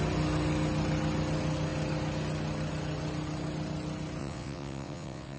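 Truck-mounted turbine mist cannon running as it blows disinfectant spray: a steady rush of air and spray over a low hum, slowly fading.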